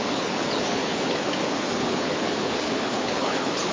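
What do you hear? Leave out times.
Woodland ambience.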